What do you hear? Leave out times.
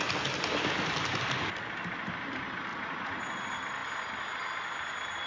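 HO-scale model trains running: Corail coaches rattling and clicking over the track close by, with the sound decoder of a BB 67400 diesel locomotive model (ESU V5) playing diesel engine sound.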